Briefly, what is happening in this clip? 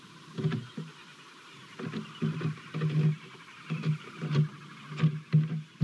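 Bearded woodpecker pecking at a wooden pole.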